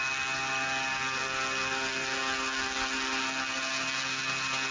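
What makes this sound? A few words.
model aircraft engine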